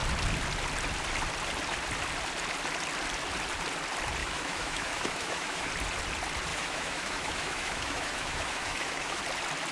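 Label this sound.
stream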